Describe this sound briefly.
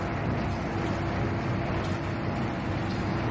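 Steady machinery noise from an induction forging line feeding steel bars through its heating coils, with a thin, steady high-pitched whine over it.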